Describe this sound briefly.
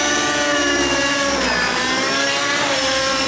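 Align T-Rex 600 Nitro radio-controlled helicopter in flight: its two-stroke nitro glow engine and rotor blades run at high speed, the pitch rising and falling as it manoeuvres.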